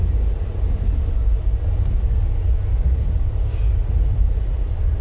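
Steady low rumble inside an Indian Railways sleeper coach, the sound of the railway carriage running.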